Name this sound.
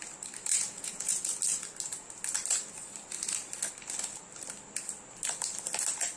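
candy wrapper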